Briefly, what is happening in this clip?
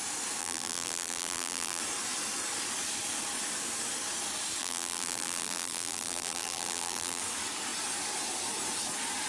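Air spade's compressed-air jet hissing loudly and steadily as it blasts soil away from tree roots and a buried pipe.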